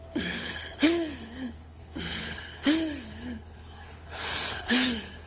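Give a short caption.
A person's voice in short, breathy gasps, about six of them with pauses between, each with a brief pitch that rises and falls, over a low steady hum.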